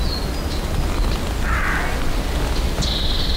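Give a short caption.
Songbird singing outdoors.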